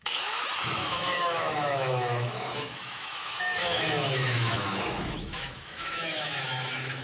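Electric angle grinder spinning up suddenly and cutting into a sheet-steel bracket under a car's floor pan, the pinion snubber bracket that is being cut out. Its high whine sags briefly about two thirds through as the wheel bites, then recovers.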